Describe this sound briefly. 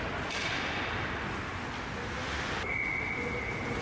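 Ice hockey rink ambience: a steady wash of skates scraping and carving the ice.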